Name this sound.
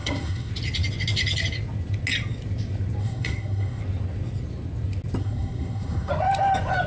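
spoon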